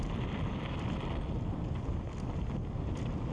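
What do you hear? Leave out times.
Wind rushing over the microphone of a camera on a mountain bike riding downhill, with the tyres rolling over a gravel-and-dirt trail and many small clicks and rattles from the bike jolting over bumps.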